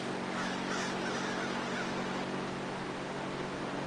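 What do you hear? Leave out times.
A steady mechanical drone, several low hum tones over an even hiss.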